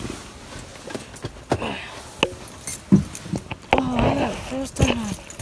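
Handling noise: several sharp clicks and knocks, with short wordless vocal sounds from about three and a half seconds in.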